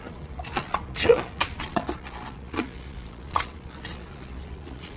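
Scattered light knocks and clinks, a few with a short ring, the strongest about a second and a quarter in, over a low steady hum.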